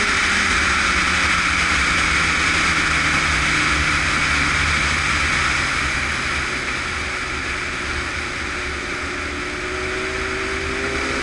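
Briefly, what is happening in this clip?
Honda sport motorcycle at speed, heard from onboard.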